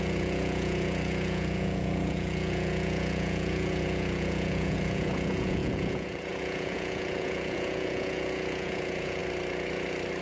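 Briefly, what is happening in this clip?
An engine running steadily at a constant pitch.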